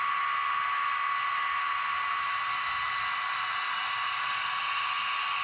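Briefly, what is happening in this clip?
HO scale model train running past, a steady high whine over a hiss that holds level throughout.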